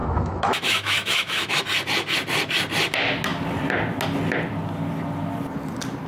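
Hand file scraping along the edge of a metal etching plate in quick, even strokes, about five a second, bevelling the plate edge. The strokes are followed by a few sharp clicks of the file on the plate.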